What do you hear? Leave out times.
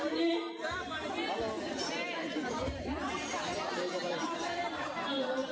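Crowd chatter: many voices talking over one another at once, with no single clear speaker.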